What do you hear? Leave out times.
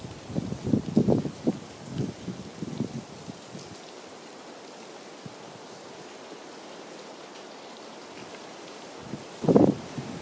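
Steady rain hiss.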